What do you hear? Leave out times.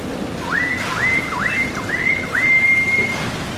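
A person whistling a call: two runs of four or five short notes that each slide up and level off.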